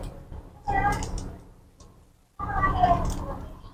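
A cat meowing twice, faintly: once about a second in and again at about three seconds.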